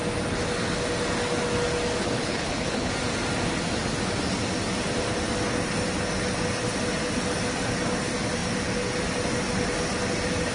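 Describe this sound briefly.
Steady running noise of fried-snack production machinery: electric motors, a rotating drum and conveyors, an even rushing noise with a constant mid-pitched hum.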